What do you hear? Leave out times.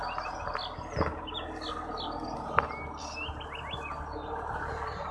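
Birds chirping repeatedly in short calls.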